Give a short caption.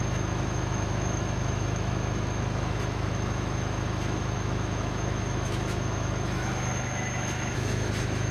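Heavy-haul MAN truck's diesel engine running steadily at low revs.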